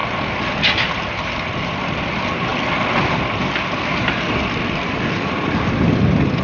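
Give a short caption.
Steady rushing wind and road noise from a road bike rolling along a concrete street.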